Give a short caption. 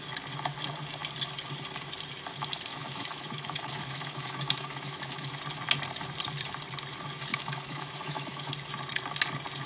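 Fire crackling.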